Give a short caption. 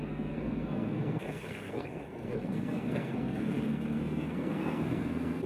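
An Ocqueteau Timonier 625's inboard engine running steadily under way, heard from inside the wheelhouse, with water rushing along the hull.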